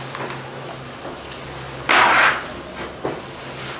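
Hand kneading soft fresh chhana curd against a stone tabletop: faint rubbing and pressing sounds, with one louder push-and-scrape about two seconds in.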